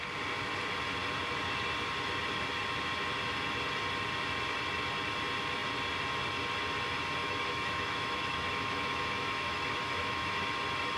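Lennox G40UH gas furnace's draft inducer motor running steadily before ignition, a constant whir with a fixed whine.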